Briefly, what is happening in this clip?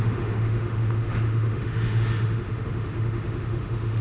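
Motorcycle engine running steadily as a low, even hum with no revving.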